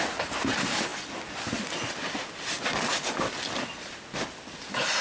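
A rock climber's hands and rubber-soled climbing shoes scuffing, scraping and tapping against the rock as he moves between holds on an overhang. There are a few sharp scrapes at the start and a strong one about three seconds in.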